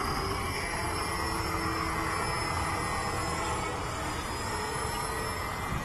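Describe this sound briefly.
Walkera 4F180 fixed-pitch electric RC helicopter whining steadily as it lifts off the street and flies, the high motor and rotor tone wavering slightly in pitch, over a low rumble.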